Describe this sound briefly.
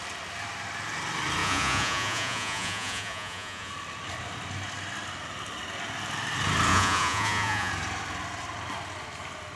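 Small motorcycle engine running as the bike rides slow laps, growing louder as it comes near and fading as it moves away.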